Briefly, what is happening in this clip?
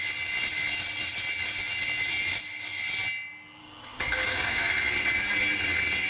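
Handheld rotary grinder with a burr grinding through the steel wall of an LPG gas cylinder, opening up a ring of drilled holes into one hole. It runs with a high steady whine, and is let off briefly several times, its pitch falling and rising again as it slows and spins back up.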